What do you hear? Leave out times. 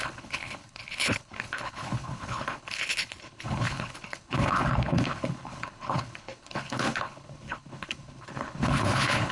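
Hand-crumbled chunks of gym chalk and cornstarch crunching and breaking apart in irregular bursts, with soft powdery rustling between.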